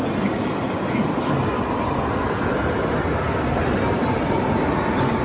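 Steady low rumble and hiss of a large mosque hall's room noise, heard through the reciter's open microphone with no voice.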